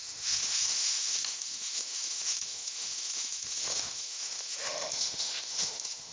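Dry scrub and sticks crackling and rustling as a pig is held by the ear by a pig dog and dragged through the brush. The pig cries out briefly twice, about three and a half and four and a half seconds in.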